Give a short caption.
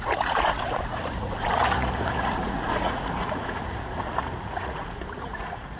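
Shallow water sloshing and splashing as someone wades through a Kneipp wading pool.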